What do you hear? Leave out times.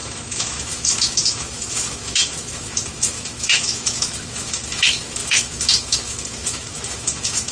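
Water dripping and trickling into a sink.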